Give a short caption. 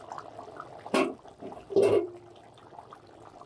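Water pouring steadily.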